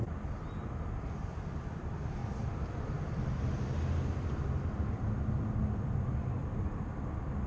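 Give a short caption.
Steady low outdoor rumble of background noise, with one sharp click late on.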